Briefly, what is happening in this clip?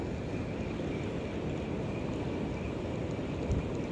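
Steady rush of sea surf washing over a rocky reef shore.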